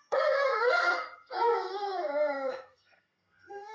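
German Shepherd dog howling: two long howls with wavering pitch, the second falling away at its end, then a shorter call near the end.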